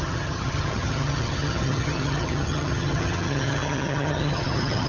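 Steady low rumble of a passing train, with a brief swell of higher-pitched noise about four seconds in.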